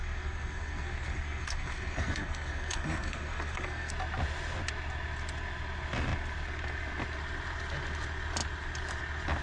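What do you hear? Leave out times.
Clicks and light rattles of wire connectors and plastic dash parts being handled, over a steady low hum.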